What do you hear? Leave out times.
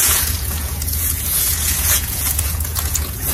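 Dry-grass tinder bundle rustling and swishing as it is swung through the air to fan a smouldering ember into flame.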